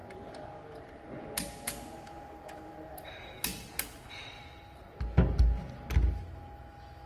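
Hand tools on an engine block's connecting-rod cap bolts: a few sharp metallic clicks of a ratchet and socket, then two dull thuds about two-thirds of the way through as tools are set down on the wooden workbench, over a faint steady hum.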